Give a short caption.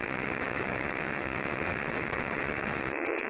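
Steady hiss of 40-meter band noise from a shortwave receiver in single-sideband mode, with no readable voice under it: the calling station has faded below the noise.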